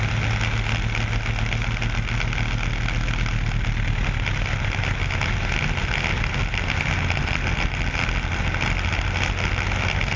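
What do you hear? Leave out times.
Racing kart's Briggs & Stratton Animal four-stroke single-cylinder engine running hard at speed, recorded onboard.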